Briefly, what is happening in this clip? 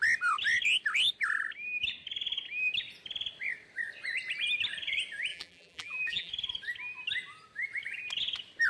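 Birds chirping and trilling.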